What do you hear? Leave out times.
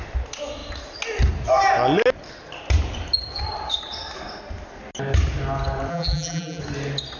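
Table tennis rally: the celluloid ball clicks sharply off the bats and the table many times, echoing in a large sports hall, with voices from the surrounding hall mixed in.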